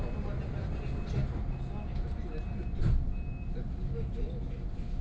Neuhauser Straße, 慕尼黑德國 - S- Bahn
S- Bahn, Line S8, In the compartment
6 May 2014, ~21:00